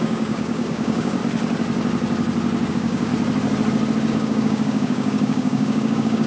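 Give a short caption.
4x4 off-road vehicle engine running steadily under load, its revs rising and falling.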